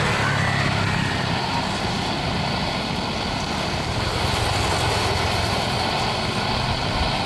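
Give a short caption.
Jet airliner engines: a Super Air Jet Airbus A320 on final approach and landing, a steady high whine over a deep rumble.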